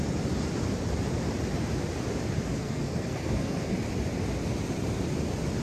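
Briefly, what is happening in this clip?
Ocean surf and wind: a steady rushing noise, heaviest in the low range, with wind on the microphone.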